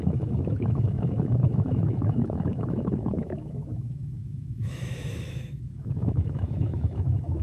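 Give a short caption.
A diver's breathing heard underwater.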